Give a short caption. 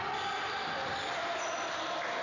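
Basketball bouncing on a hardwood gym court, over steady, echoing gym noise.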